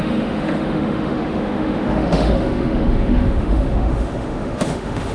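Steady, gusting low rumble of wind on the microphone over moving water, with two brief clicks about two and a half and five seconds in.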